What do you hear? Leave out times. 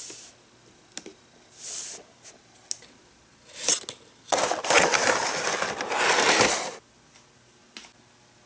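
Hands handling a toy figure's cardboard box and plastic packaging.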